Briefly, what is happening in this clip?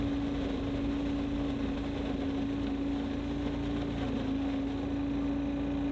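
Cyclone Rake leaf vacuum's small gas engine and fan running steadily with a constant hum while leaves are sucked up the intake hose.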